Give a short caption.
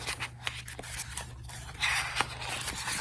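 Paperback book handled close to the microphone: pages and cover rustling and riffling.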